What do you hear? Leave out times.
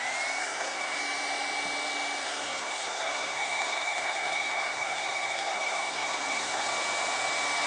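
Hair dryer drying wet acrylic paint: it switches on and spins up, runs with a steady whine for almost the whole half-minute.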